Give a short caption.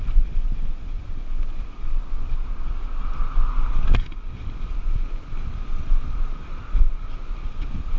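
Wind buffeting the microphone of a camera on a moving bicycle, a constant uneven low rumble.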